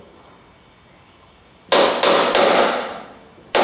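Hammer striking a center punch against the steel side of a pickup bed, marking a hole for drilling: three quick strikes about two seconds in, then a fourth a second later, each ringing briefly.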